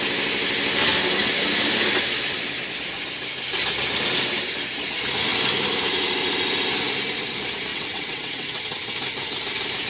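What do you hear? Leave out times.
Ford Boss 302 small-block V8 idling steadily just after a cold start, heard from inside the pickup's cab.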